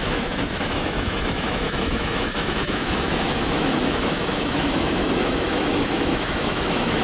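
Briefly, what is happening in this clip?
Turbomachine TJ-1000 single-spool turbojet with a four-stage axial compressor, running loud.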